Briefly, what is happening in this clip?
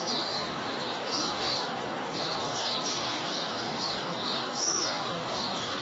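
Birds chirping with many short, quick, high calls throughout, over a steady hiss of light rain.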